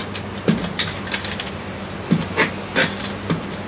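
Collapsible tripod light stand being handled and unfolded: a run of sharp clicks and light rattles from its tubes and joints, loudest about half a second in and again around two and a half seconds in.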